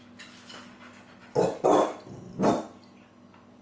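A dog barking three times in quick succession, about halfway through, the second bark the loudest.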